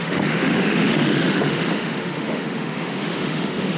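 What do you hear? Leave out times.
Surf washing onto a sandy beach, swelling and fading in slow surges.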